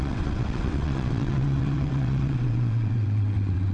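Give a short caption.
Honda CB650R's inline-four engine running on the move.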